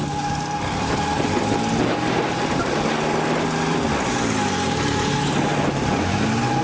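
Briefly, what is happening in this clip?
Engines of a motorhome and a Nissan pickup revving as they spin donuts. The pitch falls and climbs again several times, with a thin steady whine underneath.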